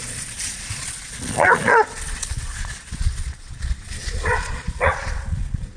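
A dog barking: two short barks, then two more about three seconds later, over a low irregular rumble.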